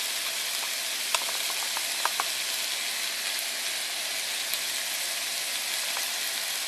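Diced butternut squash, onion and garlic sizzling steadily in olive oil in a hot skillet, with a few light clicks about one and two seconds in.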